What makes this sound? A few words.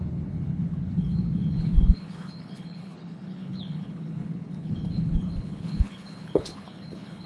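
potting soil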